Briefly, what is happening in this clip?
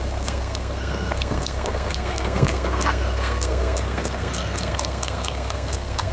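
Baby monkey grooming a cat's fur.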